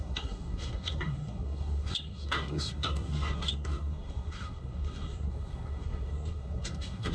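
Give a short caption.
Metal clinks, knocks and scrapes of the exhaust clamp and pipe being handled and fitted by hand, in irregular clusters. A steady low hum runs underneath.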